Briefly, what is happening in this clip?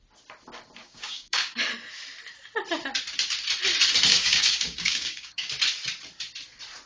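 Yorkshire terrier puppy rubbing itself dry in a pile of towels on a tile floor: fabric rustling and scrubbing, with the tapping and scratching of small claws on the tiles.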